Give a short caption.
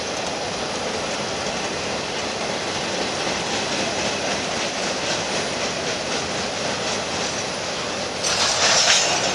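Union Pacific manifest freight train's boxcars rolling past: a steady noise of steel wheels on the rails.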